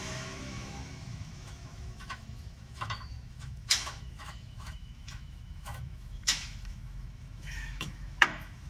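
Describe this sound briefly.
Scattered sharp metallic clicks and taps as a washer and 17 mm nut are fitted by hand onto the stabiliser bar (balance rod) end at the lower arm of a Maruti Alto K10's front suspension.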